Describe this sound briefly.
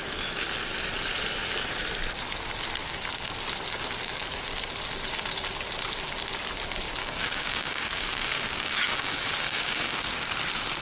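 Seafood sizzling in a cast iron skillet over a wood fire.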